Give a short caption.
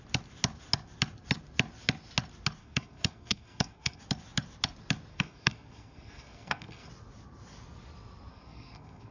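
Hammer blows on a hard encrusted lump resting on a wooden stump, struck to crack it open.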